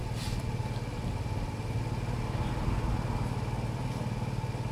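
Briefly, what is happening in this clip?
A GY6-type 50cc four-stroke scooter engine idling steadily.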